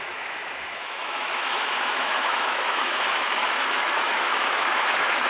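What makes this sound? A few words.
waterfall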